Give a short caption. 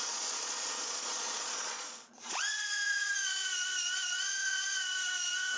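Power sanding on wood in three short cuts. First a scratchy sanding noise.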